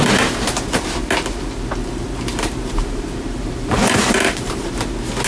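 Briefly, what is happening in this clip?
Light clicks and knocks from a small steel bar-and-bracket part being handled and turned over in the hands.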